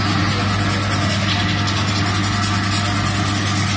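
Felt-tip marker scribbling on paper in quick back-and-forth colouring strokes, faint over a steady low room hum.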